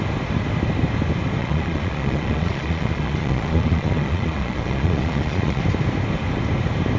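Stainless steel pot of ribs at a rolling boil: a steady bubbling rumble.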